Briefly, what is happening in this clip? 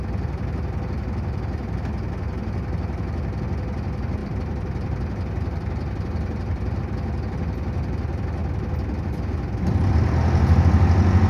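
Diesel bus engine heard from inside the passenger cabin.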